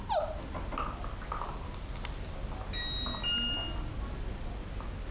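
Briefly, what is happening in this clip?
Two puppies, a Schnoodle and a Spoodle, at play.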